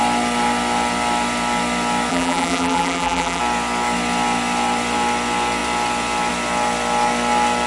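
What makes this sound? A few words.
bench grinder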